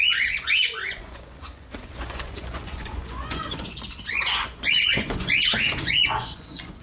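Cockatiels and budgerigars in an aviary calling in bursts of short, rising-and-falling chirps. One spell comes at the start and a longer one from about four and a half to six and a half seconds in.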